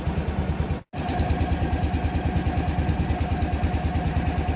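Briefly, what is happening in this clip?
A small motorboat's engine running loud as the boat travels upriver.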